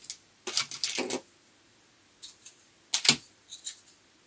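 Small clear acrylic earring charms clicking against one another and the tabletop as they are handled: a few scattered light taps, the loudest about three seconds in.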